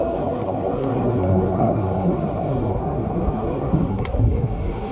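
AH-64 Apache attack helicopters flying past, a steady low rotor and engine rumble that flutters slightly.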